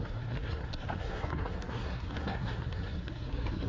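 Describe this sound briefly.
Wind rushing over an action camera's microphone while riding an enduro mountain bike downhill, with tyre noise on the rocky trail and frequent small knocks and rattles from the bike.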